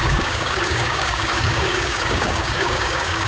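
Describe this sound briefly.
Steady hiss of running water, like a nearby stream or trickle, with a few faint soft ticks.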